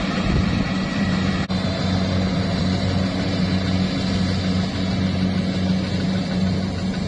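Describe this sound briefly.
Kubota combine harvester running steadily as it cuts and threshes rice.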